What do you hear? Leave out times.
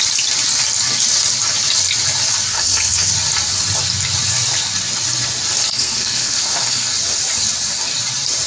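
Puris deep-frying in hot oil: a steady sizzling hiss with scattered crackles and pops.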